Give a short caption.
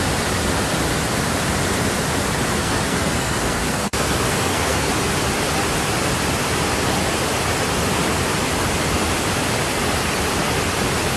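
Wide, tiered waterfall pouring into its plunge pool.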